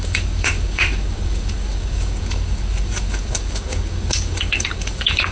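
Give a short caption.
A cat licking and grooming its front paw close to the microphone.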